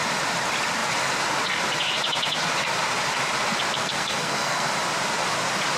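Zitting cisticola calling: a quick run of sharp, high ticking notes about a second in, then a shorter run of about four a second later. A steady hiss lies under it throughout.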